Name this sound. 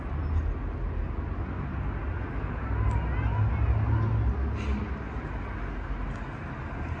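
outdoor rumble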